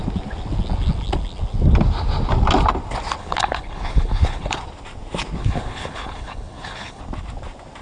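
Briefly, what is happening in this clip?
Scattered knocks, scrapes and clicks of fishing gear being handled in an inflatable boat, with low wind rumble on the microphone.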